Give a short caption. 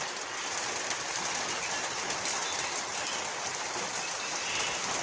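Heavy rain falling steadily, an even, dense hiss that holds at the same level throughout.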